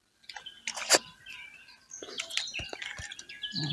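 Small birds chirping in short high calls, with one sharp click about half a second in. Near the end a hen's low drawn-out call begins.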